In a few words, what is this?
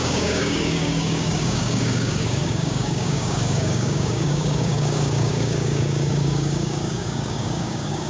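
vehicle engine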